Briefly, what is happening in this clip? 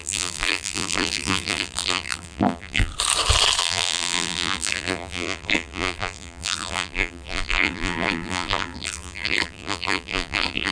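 Biting into and chewing a pink-glazed Simpson cronut, recorded up close: the flaky laminated pastry crackles and crunches, with wet chewing in between.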